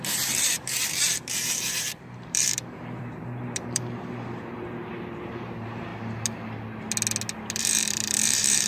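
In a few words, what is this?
fishing reel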